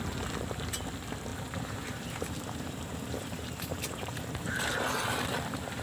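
Chicken curry boiling hard in a large metal pot, a steady bubbling, with a louder surge of hissing for about a second some four and a half seconds in.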